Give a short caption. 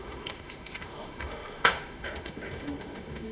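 Soft, scattered clicks of poker chips being handled and fiddled with at the table.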